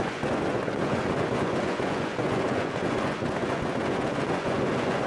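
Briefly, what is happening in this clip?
Daytime fireworks barrage.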